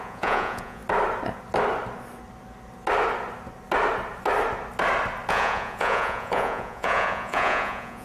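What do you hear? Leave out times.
Bench knife chopping a chilled stick of butter into pieces on the work surface.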